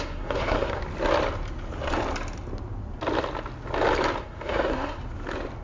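Hurricane Spin Broom, a push-driven sweeper with spinning brushes, pushed in short strokes across a tile floor over Cheetos crumbs: a scratchy sweeping swish with each stroke, about one a second.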